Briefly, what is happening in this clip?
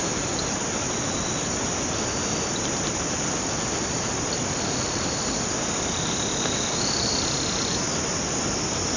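Steady high-pitched chorus of insects outdoors.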